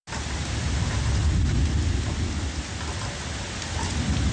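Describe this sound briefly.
Steady rain falling on leaves and grass.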